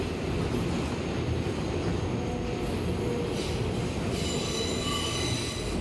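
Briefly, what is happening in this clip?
R142A subway car running on the rails, heard from inside the car: a steady rumble.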